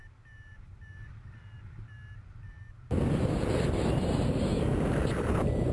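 A paragliding variometer beeping in short, evenly spaced pips at one pitch, the signal that the glider is climbing in lift. About halfway in, loud wind rushing over the microphone comes in suddenly and drowns the beeps.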